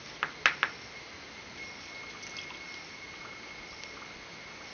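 Three quick clicks of a metal spoon against a stone grinding slab as turmeric powder is tipped on, followed by a steady hiss with a thin high tone.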